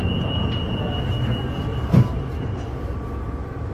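Steady low running rumble of a CT251 metro train moving slowly through a tunnel, with a thin high tone that stops a little under three seconds in. A single sharp thump about two seconds in is the loudest sound.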